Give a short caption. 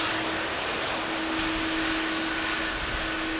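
Boeing 787-9 Dreamliner's Rolls-Royce Trent 1000 turbofans at take-off thrust through the take-off roll and lift-off.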